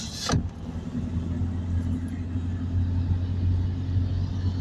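Inside a moving car on a wet highway: the steady low drone of engine and tyres on the wet road. It opens with a brief loud hiss that cuts off about half a second in.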